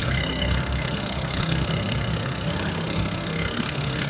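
Engine idling steadily, a low pulsing rumble with a constant high hiss over it.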